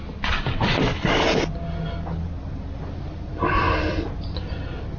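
Hand tools being handled on a workbench, with two sharp metallic clinks about a second in and a short breath-like sound about four seconds in.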